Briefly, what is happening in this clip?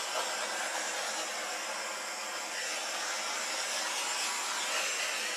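Handheld butane torch flame hissing steadily as it is passed over wet acrylic pour paint to pop air bubbles.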